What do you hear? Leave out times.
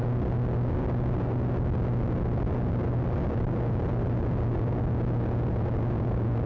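Suzuki GSX-R 1100's inline-four engine droning steadily at cruising speed, heard from the rider's head with loud wind rush over the microphone.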